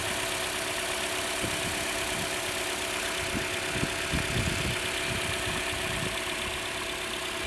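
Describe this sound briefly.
2015 Toyota Corolla S's 1.8-litre four-cylinder engine idling steadily with the hood open, a steady hum running over the idle.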